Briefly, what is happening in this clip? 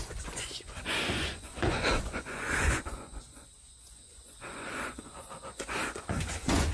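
Heavy, panting breaths close to the microphone, mixed with rustling, knocks and handling noise as the camera is carried and moved about.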